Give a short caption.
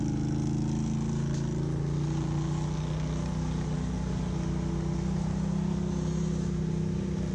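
Honda ATV engine running as the quad is ridden along a trail, its pitch rising and falling with the throttle.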